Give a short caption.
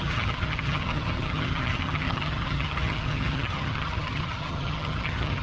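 Steady rushing wind buffeting the microphone while riding along, with a strong low rumble underneath and no distinct events.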